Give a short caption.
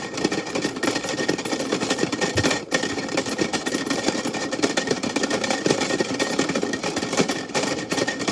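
Toy Tide washing machine running, its small motor turning the water-filled drum: a steady, dense, rapid rattling buzz with a thin high whine through it.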